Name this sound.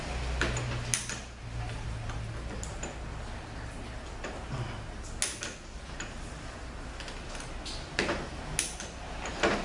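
socket wrench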